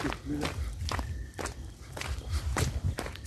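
Footsteps crunching through dry leaf litter and twigs, several uneven steps and crackles.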